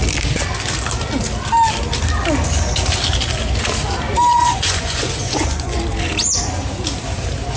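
Outdoor ambience of light rustling and scattered clicks, with a few short animal calls: two brief mid-pitched calls and one high falling squeak near the end.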